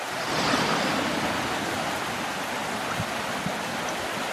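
Steady rush of a mountain stream, with a few faint footsteps on loose rock.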